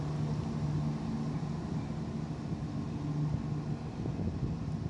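Class 170 Turbostar diesel multiple unit pulling away from the station, its diesel engines giving a steady low hum.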